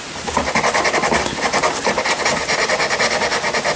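Cotton swab wet with lighter fluid rubbed briskly back and forth over the hard plastic of a toy playset base, a faint scratching in quick, even strokes, several a second, starting about half a second in.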